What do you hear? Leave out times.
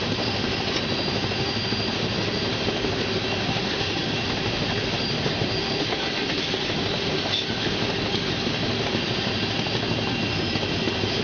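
Freight train rolling along the track, heard from aboard a car: a steady, loud noise of wheels on rails, with faint high squealing tones that come and go.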